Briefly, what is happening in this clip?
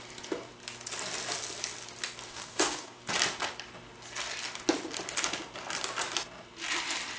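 Snack packaging and containers being handled.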